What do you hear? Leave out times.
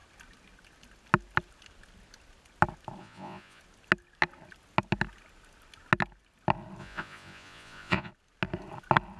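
Water sounds heard underwater while snorkeling.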